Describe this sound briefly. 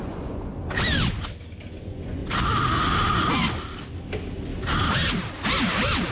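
FPV racing drone's brushless motors and propellers.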